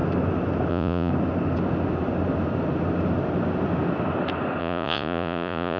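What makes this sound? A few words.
boat engine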